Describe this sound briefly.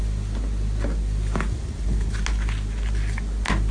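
Small plastic containers being handled.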